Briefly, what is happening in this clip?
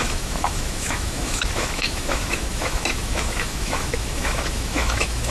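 Close-miked chewing and biting of seafood boil food.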